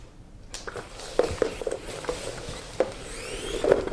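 Motorised plastic pet toy bone knocking a few times on a wooden floor, with its small electric motor's whine rising in pitch near the end as it speeds up.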